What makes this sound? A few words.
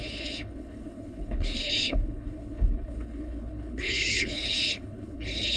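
barn owl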